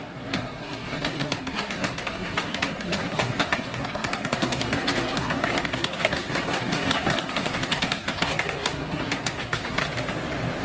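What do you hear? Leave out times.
Wire whisk beating barbecue sauce in a plastic bowl.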